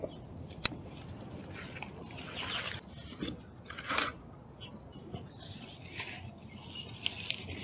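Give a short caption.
Lettuce leaves rustling and crackling as heads of leaf lettuce are picked by hand.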